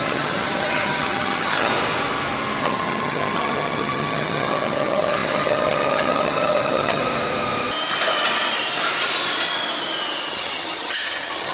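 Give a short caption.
Factory machinery noise from a robotic welding cell: a steady hissing din with whining tones that drift slowly in pitch and a few light knocks.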